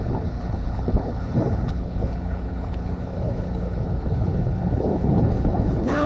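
Wind buffeting the microphone on a pontoon boat under way, over the steady hum of the boat's motor.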